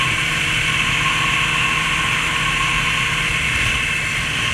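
Motorcycle engine running at a steady cruise, with wind and road noise on the rider's microphone.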